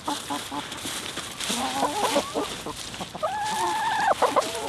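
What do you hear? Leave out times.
A flock of chickens clucking, with short calls overlapping now and then.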